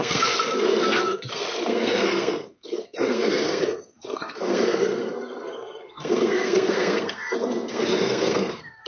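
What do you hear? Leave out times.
Hand-milking a water buffalo: streams of milk squirting into a half-full steel bucket, heard as a frothy hiss in repeated spurts with short breaks between them.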